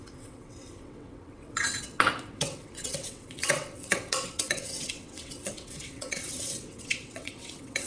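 A steel spoon clinking and scraping against a stainless steel bowl as a wet bhel mixture is stirred, in quick, irregular strokes starting about one and a half seconds in.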